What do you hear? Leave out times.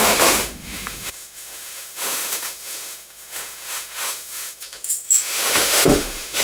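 Handling sounds as a dog is strapped into a padded nylon coat.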